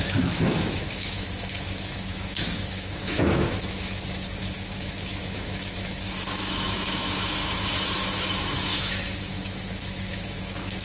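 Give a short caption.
Kitchen work sounds over a steady low hum.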